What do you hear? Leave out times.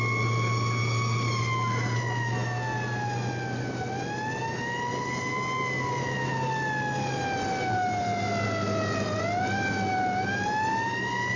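Fire truck siren wailing, heard from inside the truck's cab.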